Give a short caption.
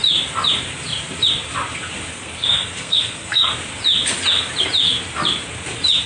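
A bird chirping repeatedly.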